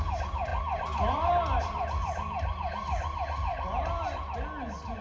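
Siren-like yelping tone, rising and falling rapidly about four to five times a second and fading near the end, played over an arena sound system above a low crowd rumble.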